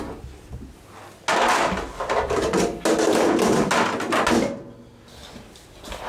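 Stainless-steel spice tray being dragged away across a wooden table, scraping and rattling for about three seconds. Near the end come softer sounds of hands starting to mix the potato filling in a plastic bowl.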